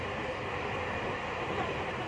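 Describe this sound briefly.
Passenger train running at speed, heard from inside the carriage: a steady running noise without separate knocks.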